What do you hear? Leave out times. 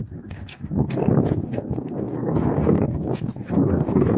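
Horses moving about on muddy ground: a stallion with a mare and foal, hooves and the horses' own sounds coming in irregular bursts. Wind noise on the microphone runs under it.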